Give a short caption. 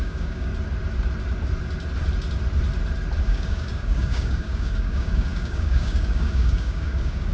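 A Shenzhen electric sightseeing bus in motion, heard on board: a steady low road rumble with a faint motor whine.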